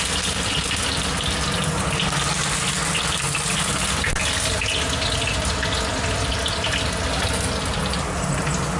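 Sliced shallots and garlic frying in hot cooking oil in a steel wok: a steady sizzle with fine crackles, and one knock about four seconds in.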